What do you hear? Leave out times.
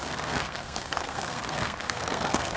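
Butcher paper crinkling and rustling as it is folded tightly around a pork butt.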